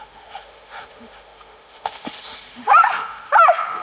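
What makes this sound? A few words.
dog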